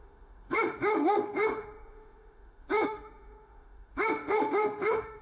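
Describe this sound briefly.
A dog barking over and over in quick runs of one to about five barks.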